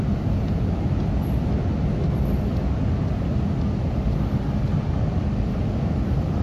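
Steady low hum of a large airport terminal hall, with a faint steady tone and a murmur of distant voices.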